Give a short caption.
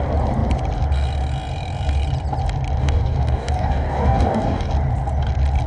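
Wind buffeting the action camera's microphone over the tyre noise of a bicycle riding along a road.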